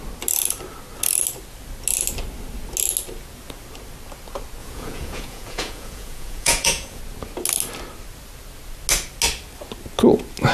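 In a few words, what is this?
ratchet wrench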